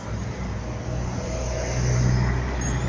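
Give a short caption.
Road traffic beside the tram stop.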